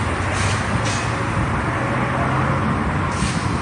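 A car engine running steadily with a low hum, and three short high hisses over it.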